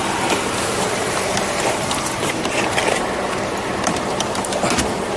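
A steady low hum with a few sharp clicks and knocks scattered through it, the loudest about three and a half seconds in.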